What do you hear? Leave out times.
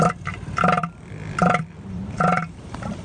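Male northern elephant seal's threat call.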